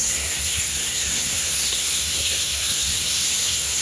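Sliced ridge gourd and lentils frying in oil in an open karai, with a faint, steady sizzle.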